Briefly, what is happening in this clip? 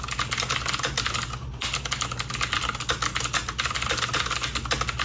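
Fast, continuous touch-typing on a Logitech K845ch mechanical keyboard with clicky Cherry MX Blue switches: a dense stream of clicking keystrokes at typing-test speed (about 97 words per minute), broken by a few brief pauses.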